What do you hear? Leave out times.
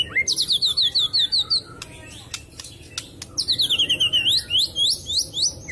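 Oriental magpie-robin (kacer) singing a string of varied phrases: fast repeated trills, clear whistled notes and a rasping call, separated by short pauses.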